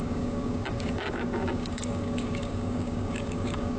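A few light clicks and small handling noises as the white dock-connector plug of an iPod connection kit is fitted into an iPod nano, over a steady low hum.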